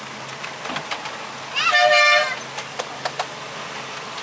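Miniature 7¼-inch gauge locomotive's horn giving one short toot, about one and a half seconds in, starting with a brief rise in pitch. Faint irregular clicks of the moving train sit under it.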